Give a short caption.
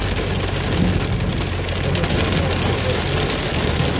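Heavy rain pattering on a car's roof and windshield, heard from inside the cabin.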